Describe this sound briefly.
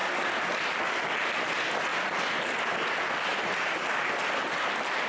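A large audience of schoolchildren applauding, a dense, steady clapping.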